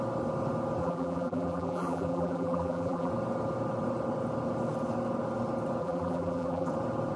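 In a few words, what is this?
hum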